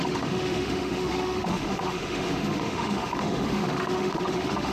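Steady road and engine rumble inside a car cruising on the highway, with light irregular ticking over it.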